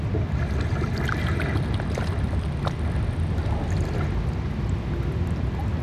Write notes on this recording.
Recording of waves at the beach. This has been done simultaneously on two pairs of microphones: MKH 8020 and DPA 4560. This one is recorded with a pair of Sennheiser MKH 8020, 17cm AB, on Sound Devices MixPre-6 II.